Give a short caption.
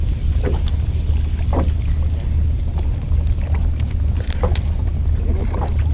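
Boat engine running steadily at low speed, a low drone.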